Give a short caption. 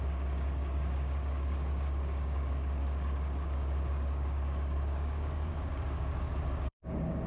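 County tractor's diesel engine running steadily under the driver's seat, with a low, even drone.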